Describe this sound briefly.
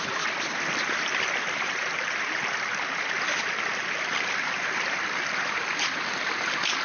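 A small stream running with a steady rushing hiss. Scattered rustles and crackles of dry leaves and brush come through it.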